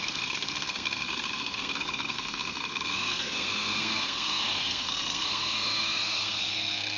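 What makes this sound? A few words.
small engine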